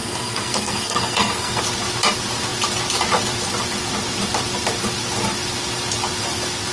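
Small clicks and scratchy handling noises of a stripped wire loop being worked onto a light switch's screw terminal, with two sharper clicks about a second and a half and two seconds in.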